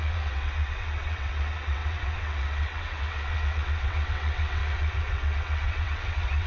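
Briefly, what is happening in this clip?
Scania truck's engine running steadily at low parade speed, a deep low rumble heard from the cab roof with some wind buffeting on the microphone.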